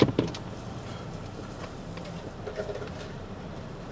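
Car engine idling, heard from inside the cabin as a steady low hum, with two or three sharp clicks just after the start.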